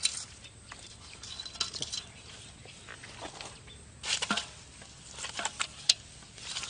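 Irregular knocks and clinks against a stainless-steel bowl holding live catfish as the fish are handled, with a cluster of them about four and a half seconds in.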